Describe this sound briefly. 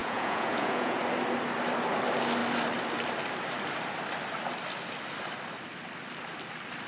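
Water washing from a passing ro-ro passenger ferry's bow wave and wake.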